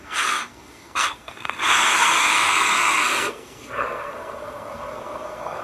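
A person vaping on a box-mod e-cigarette: a couple of short puffs, then a long drag of about a second and a half through the atomizer, followed by a long, softer exhale of a thick cloud of vapour.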